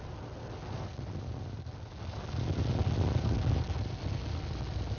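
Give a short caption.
Falcon 9 first stage's nine Merlin 1D engines in flight just after liftoff.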